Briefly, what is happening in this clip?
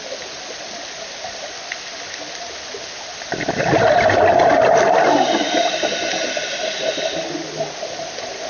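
Scuba diver's regulator breathing.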